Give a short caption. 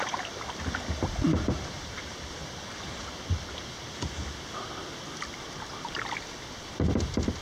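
Kayak paddling on a slow river: paddle strokes dipping and splashing, with occasional knocks of the paddle against the kayak over a faint steady rush of water.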